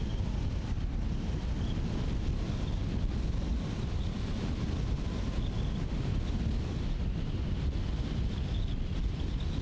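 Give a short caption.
Wind buffeting the microphone, a loud steady rumble.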